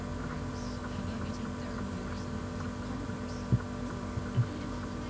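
Steady electrical mains hum in the recording, with two short dull thumps about three and a half seconds in and just under four and a half seconds in.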